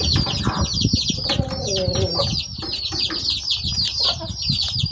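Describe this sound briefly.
Young chickens peeping.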